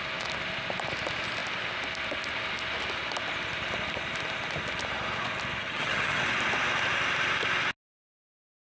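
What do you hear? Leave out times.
John Deere 8RX 410 tracked tractor working under load with an eight-furrow plough, growing louder as it comes closer. Rain patters on and around the microphone, with many sharp drop ticks.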